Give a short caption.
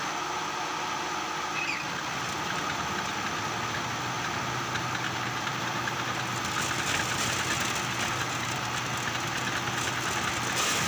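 Crown MCH PJ-2000 Star combine harvester running steadily while cutting and threshing corn stalks, heard close from the operator's seat.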